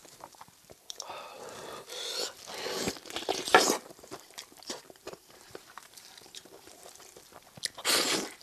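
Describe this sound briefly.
Close-miked eating of spicy lamb hooves: chewing and biting at the skin and cartilage, with crunching. It comes in irregular bouts full of small clicks.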